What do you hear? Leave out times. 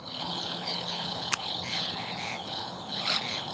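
Steady outdoor hiss with faint, scattered bird chirps.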